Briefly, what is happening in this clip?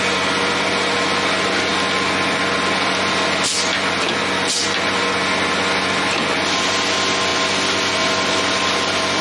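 Diesel engine of the concrete truck running steadily at high revs while concrete is discharged.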